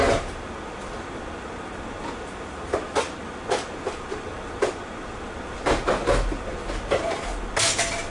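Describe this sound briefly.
Rummaging on storage shelves: irregular knocks, clicks and clatter of boxes and parts being handled and set down.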